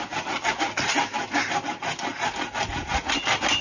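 A hand saw sawing through a BMX tyre in quick, even back-and-forth strokes, about five a second.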